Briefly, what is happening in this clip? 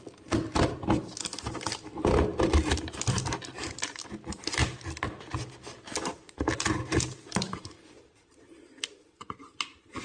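Packing tape on a cardboard box being cut and slit with scissors, the blade drawn along the taped seam: irregular scraping, crackling and tearing of the tape.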